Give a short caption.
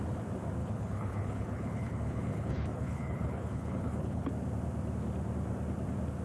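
Car engine idling steadily, heard from inside the cabin of a stopped car as a constant low hum.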